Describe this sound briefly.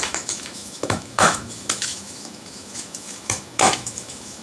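Lumps of forge charcoal being chopped to size with a hand chopping blade against a wooden block.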